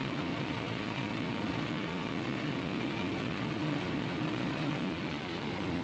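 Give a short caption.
Motor vehicle engine running steadily under way, with a constant rush of driving noise.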